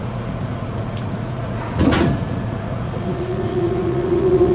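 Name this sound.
tram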